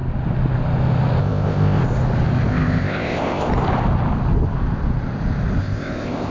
Sound effects > Vehicles
Outdoor recording of a passing car on Malminkaari Road in Helsinki. Captured with a OnePlus 8 Pro using the built‑in microphone.
car, vehicle